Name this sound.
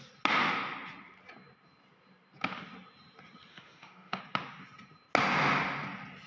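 impacts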